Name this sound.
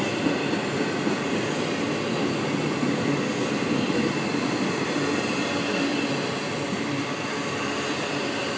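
freight train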